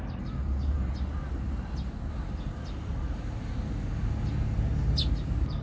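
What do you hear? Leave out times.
Steady low traffic rumble of an urban rooftop, with a few short high chirps from Eurasian tree sparrows.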